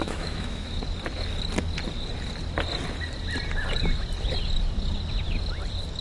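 Lions feeding on a zebra carcass: scattered wet clicks and crunches of tearing and chewing, over a steady high insect trill and a low rumble. The sound fades out near the end.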